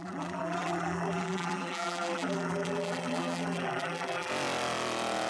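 Pickup truck's V8 engine running hard through a mud pit, the revs dipping and climbing again twice as the tires bite and spin. It cuts in suddenly.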